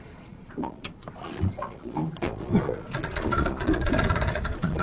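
Longline being hauled in over the side of a boat: water sloshing, with clicking and rattling of the line and gear that becomes rapid and busy from about two seconds in.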